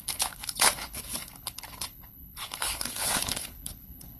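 Foil wrapper of a Panini Playoff football card pack crinkling and tearing as it is ripped open, in short sharp crackles. A brief pause comes about two seconds in, then a second stretch of crinkling before it falls quiet near the end.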